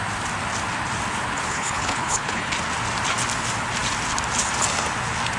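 A horse's hooves stepping a few times on sandy dirt, soft scattered footfalls over a steady low background rumble.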